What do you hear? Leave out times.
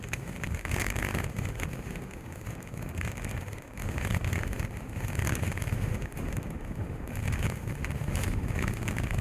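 Wind buffeting the microphone of a handlebar-mounted camera on a moving road bike, with rumble from the tyres on the asphalt and occasional sharp rattles.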